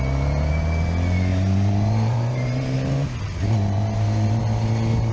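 Suzuki sportbike engine pulling under light acceleration, its pitch climbing slowly; about three seconds in it dips briefly at an upshift, then climbs again.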